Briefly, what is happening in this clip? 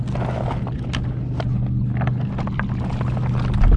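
Fishing reel clicking.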